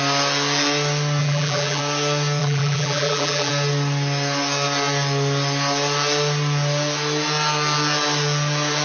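Cordless orbital sander running steadily as its pad is worked across a primered car bootlid, a constant motor hum with a grainy sanding hiss. The level swells and dips gently as the pressure on the pad changes.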